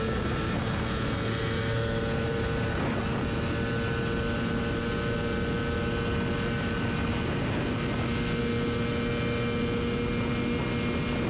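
Ducati Panigale V4R's V4 engine at high revs in sixth gear, accelerating past 300 km/h: a loud, steady engine note that creeps slowly up in pitch, over wind rush on the onboard microphone.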